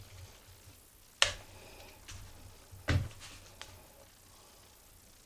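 Screwdriver prying at the plastic throttle-trigger housing in a Homelite string trimmer's handle: two sharp clicks about a second and a half apart, with lighter ticks in between.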